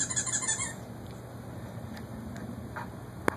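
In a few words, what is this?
phone app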